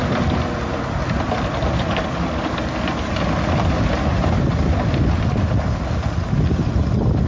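Diesel engines of heavy earthmoving machinery, a tipping dump truck and bulldozers, running with a low, uneven rumble, with wind buffeting the microphone.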